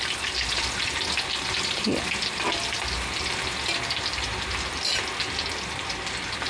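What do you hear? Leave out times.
Wonton skins sizzling and crackling as they deep-fry in hot oil in a metal wok, turned with a metal spatula that scrapes the pan a few times.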